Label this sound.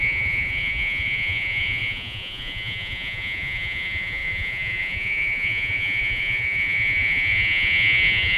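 crickets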